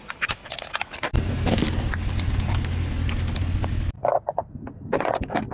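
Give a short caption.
A run of separate crushings under a car tyre: plastic and small objects cracking, snapping and scraping on pavement in clusters of sharp cracks, with a low rumble between some of them.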